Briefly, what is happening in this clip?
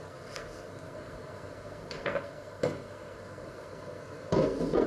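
Knife dicing an onion on a wooden cutting board.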